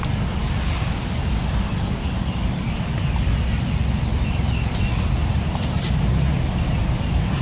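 Light plastic clicks from a folding four-petal LED camping lamp being unfolded and handled, twice near the start and once more later, over a steady low outdoor rumble.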